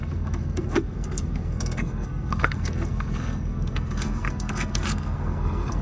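Scattered metallic clinks and clicks from gloved hands working the blue filler cap and filler neck of a truck's AdBlue tank, over a steady low hum.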